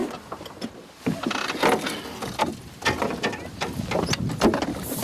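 A run of knocks and clatters from a landing net and tackle being handled against the side of a small boat while a trout is netted.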